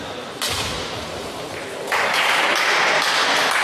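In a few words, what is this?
applause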